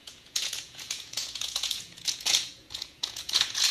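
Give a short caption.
Clear plastic jewellery packaging crinkling as it is handled, in irregular bursts of rustling and crackling.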